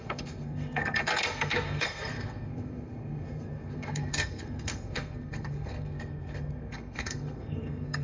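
Light metallic clicks and rattles of a metal mesh grille panel being handled and fitted against a metal bumper by hand. A cluster of sharp clicks comes about one and a half seconds in, then scattered ticks.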